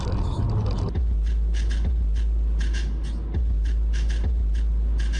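Low, steady rumble of a car on the move, with faint irregular ticks above it; the sound changes abruptly about half a second in.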